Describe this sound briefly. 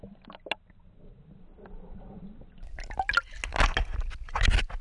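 Dog splashing and pawing in the shallow water of a paddling pool.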